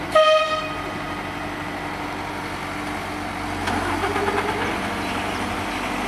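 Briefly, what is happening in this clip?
Diesel engines of tipper trucks and a wheeled road-rail excavator running steadily.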